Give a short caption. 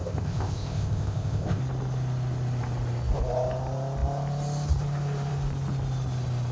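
Sport motorcycle engine running at riding speed.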